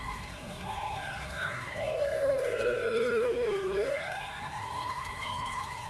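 A wailing siren: its pitch slides slowly down, sweeps quickly back up a little after three and a half seconds in, holds briefly and slides down again.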